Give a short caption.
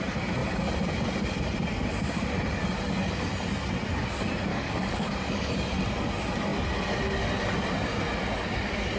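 GO Transit bilevel passenger coaches rolling past close by, a steady rumble of steel wheels on the rails.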